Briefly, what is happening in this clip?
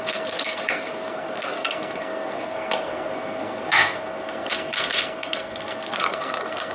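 Eggs being cracked open one at a time.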